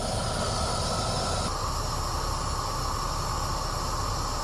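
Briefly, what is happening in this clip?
Yanmar C25R crawler dumper's three-cylinder diesel engine running while working, heard in several cut-together stretches.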